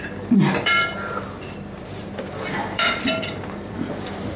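Cutlery clinking against plates and dishes during a meal: a few sharp clinks, the loudest just under a second in and about three seconds in, each ringing briefly.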